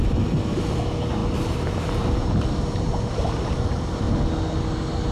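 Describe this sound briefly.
Steady wind and water noise on a boat at sea.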